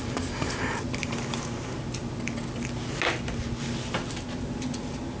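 Wide paintbrush scratching on canvas in short upward strokes, over a steady low hum, with one sharp click about three seconds in.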